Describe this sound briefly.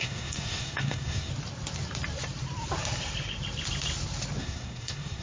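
Chili pepper bushes rustling and stems snapping sharply as peppers are picked by hand.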